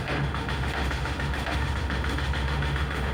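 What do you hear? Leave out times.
Whole-body vibration platform machine running.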